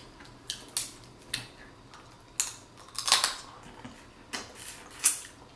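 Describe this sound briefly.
Boiled crawfish claw shells being cracked open, a string of irregular sharp cracks and snaps.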